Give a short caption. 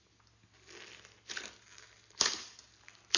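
Glossy slime being stretched, folded and squeezed by hand, giving irregular wet clicks and crackles as trapped air bubbles pop.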